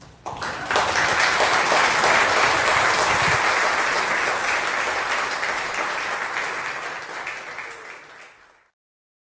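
Church congregation applauding, starting suddenly about half a second in and slowly dying down, then cut off abruptly near the end.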